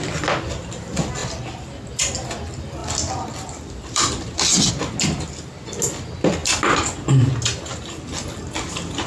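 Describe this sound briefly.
Eating sounds: scattered sharp clicks and clinks of a spoon against ceramic bowls, mixed with chewing.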